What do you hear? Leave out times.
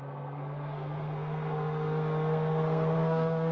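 Ford Focus rally car's engine under hard throttle at speed.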